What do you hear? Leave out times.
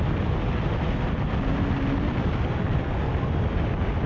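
Steady wind noise buffeting the camera microphone over the low rumble of a car driving slowly, with a faint wavering tone coming and going underneath.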